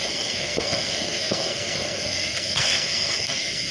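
Three sharp firecracker pops, muffled by distance and about 0.7 s apart, then a softer crackle near three seconds in, over a steady high hiss.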